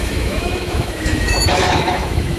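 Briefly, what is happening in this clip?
Hyster forklift running, with a low engine rumble under a steady, slightly wavering whine.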